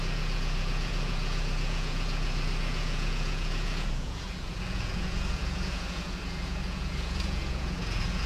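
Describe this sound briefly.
A motor running with a steady low drone, with a few light knocks.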